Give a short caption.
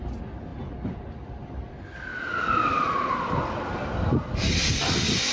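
E233-series electric commuter train running and slowing, heard from inside a car: a low rumble.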